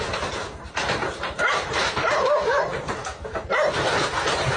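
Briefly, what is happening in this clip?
Dogs and puppies yelping and barking a few times over loud, continuous scuffling and clatter, the kind made by paws on loose metal roofing sheets, while they confront a snake.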